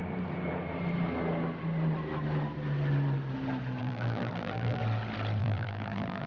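Two Hispano Buchons' Rolls-Royce Merlin V12 engines droning as the pair fly past in formation, the engine note falling slowly in pitch as they go by.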